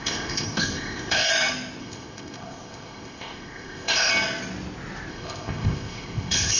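Kitchen utensils clinking and clattering: about four separate short metallic clatters with a brief ring, over a quiet kitchen background.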